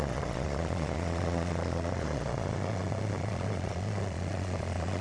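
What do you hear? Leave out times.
Kawasaki Z650 parallel-twin motorcycle engine heard while riding, with wind rush on the mic. It cruises at steady revs.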